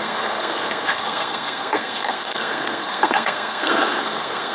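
Small sharp plastic clicks from gloved fingers twisting the bulb socket out of the climate control module, a few about two seconds in and a couple more about three and a half seconds in, over faint handling noise.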